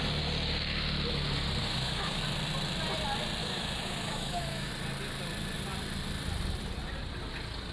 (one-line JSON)
{"title": "椰油村, Koto island - In front of the restaurant", "date": "2014-10-28 17:35:00", "description": "In front of the restaurant, Small tribes, Traffic Sound", "latitude": "22.05", "longitude": "121.51", "altitude": "19", "timezone": "Asia/Taipei"}